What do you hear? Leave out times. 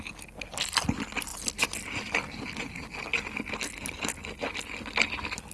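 Close-miked eating of spicy stir-fried instant noodles wrapped in thin egg-crepe strips: soft wet chewing and mouth clicks.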